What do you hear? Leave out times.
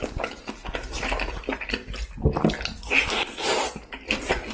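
Loud, wet chewing and lip-smacking of a slice of pizza close to the microphone, a dense, irregular run of clicks and crackles.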